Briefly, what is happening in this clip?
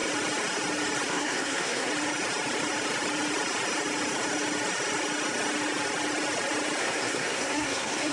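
Ship's engine-room machinery running: a loud, steady roar with a constant hum underneath.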